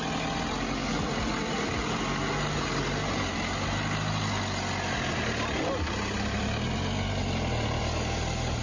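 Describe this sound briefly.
Mahindra Bolero's engine revving under load while the SUV is stuck in deep mud, its wheels spinning and throwing mud.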